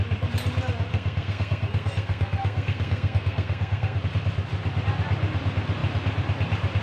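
Racal 150 enduro motorcycle's engine idling steadily, a quick, even beat of low exhaust pulses.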